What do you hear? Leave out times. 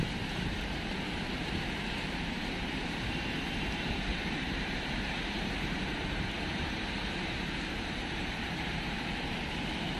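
Steady rain on a city street, with traffic passing on the wet road. Scattered sharp taps come through close by throughout.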